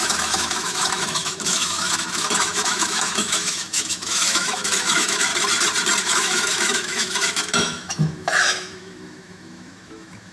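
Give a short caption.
A spoon stirring and scraping around a pan of flour-and-milk white sauce for béchamel, with clinks against the pan.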